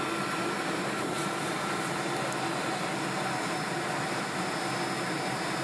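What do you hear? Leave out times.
Steady cabin noise of a KLM Boeing 747 on approach, heard from a window seat over the wing: jet engines running and air rushing past the fuselage.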